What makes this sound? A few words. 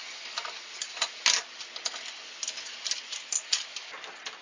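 table saw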